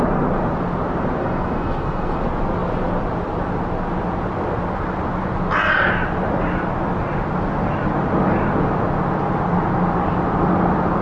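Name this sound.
town ambience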